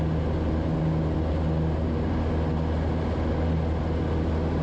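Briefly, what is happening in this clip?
A Citabria's four-cylinder piston engine and propeller running steadily at takeoff power through the takeoff and initial climb, with wind rushing over the outside-mounted microphone.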